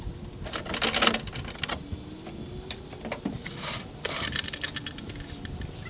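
Metal clicks and clinks of ratchet tie-down straps and their hooks being worked loose from a stripped quad frame in a pickup bed, in scattered clusters, the loudest about a second in.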